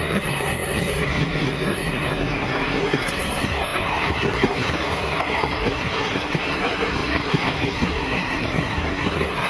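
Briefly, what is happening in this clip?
Freight train wagons rolling past at close range: a steady rumble with the clickety-clack of wheels over rail joints, and a thin high wheel squeal now and then.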